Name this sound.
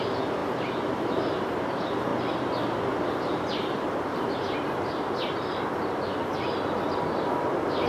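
jet airliner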